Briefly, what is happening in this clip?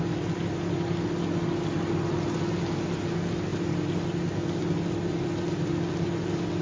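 Chicken pieces simmering in soy and fish sauce in a wok over a gas flame: a steady bubbling, sizzling hiss. A constant low hum runs under it.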